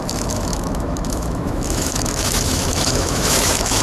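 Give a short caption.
Road traffic.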